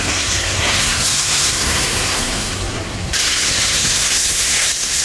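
Sliced steak and mushrooms frying in a hot stainless steel wok over a gas flame: a steady sizzling hiss. The hiss changes abruptly about three seconds in.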